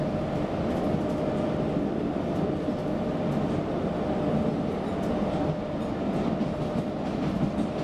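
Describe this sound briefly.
Cabin ride noise of a CAF articulated electric multiple unit running at speed: a steady rumble of the wheels on the rails.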